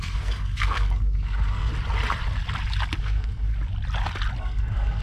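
Shallow water sloshing and splashing in short, irregular bursts, over a steady low rumble.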